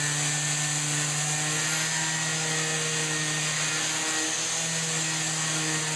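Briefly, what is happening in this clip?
Festool half-sheet orbital sander running on a hardwood door frame, a steady hum whose pitch wavers slightly as it is pushed back and forth across the joint, with the hiss of a dust extractor drawing through its hose.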